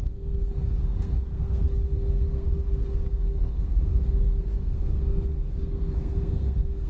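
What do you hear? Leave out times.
Inside the cabin of an Airbus A320 taxiing: a steady low rumble from the engines and wheels, with a constant mid-pitched hum over it.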